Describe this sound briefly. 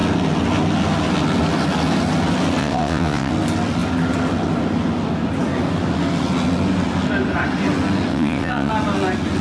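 MotoGP racing motorcycles' engines running as the field goes along the main straight, heard from the grandstand, with pitches rising and falling as bikes go past.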